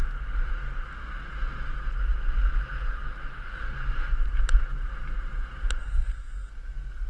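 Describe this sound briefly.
Wind buffeting the camera's microphone as it travels down a ski slope, a low rumble that swells and fades, over the hiss of skis sliding on packed snow, with a few sharp clicks.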